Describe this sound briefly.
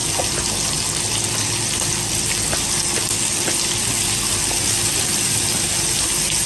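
Meat skewers sizzling on a grill.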